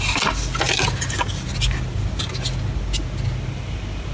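Paper sticky notes being peeled off and handled over a card, rustling: two louder rustles in the first second or so, then a few faint light ticks.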